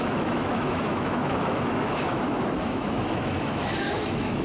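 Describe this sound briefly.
Narrow-gauge passenger carriage running along the track, heard from the carriage window: a steady rumble of wheels on rail with clatter over the rail joints.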